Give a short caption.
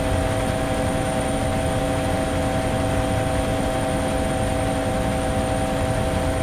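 Multirotor drone's electric motors and propellers whirring steadily, a constant whine of several fixed pitches over a rushing hiss.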